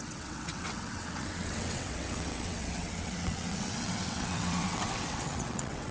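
Cars and a pickup truck driving by on a street: a steady engine hum with tyre noise that grows louder as the pickup passes close by near the end.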